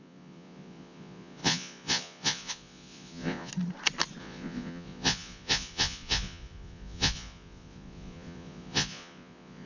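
Suppressed .22 rimfire Ruger 10/22 Charger pistol firing a rapid, uneven string of about a dozen sharp cracks, the first about one and a half seconds in and the last about eight and a half seconds in.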